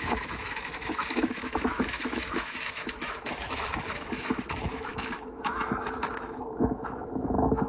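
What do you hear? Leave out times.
Child's battery-powered ride-on toy motorcycle, its plastic wheels rattling and scraping over gravelly dirt.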